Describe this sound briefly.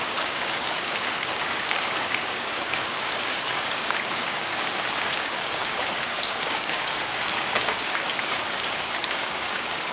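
Steady rain, an even hiss dotted with many small ticks of individual drops, holding at the same level throughout.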